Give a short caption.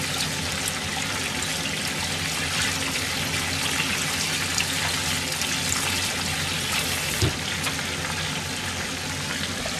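Battered food deep-frying in hot oil, a steady dense sizzle and crackle, with a couple of light knocks.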